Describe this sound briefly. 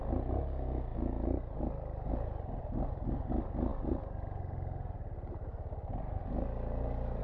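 Dirt bike engine running at low trail speed.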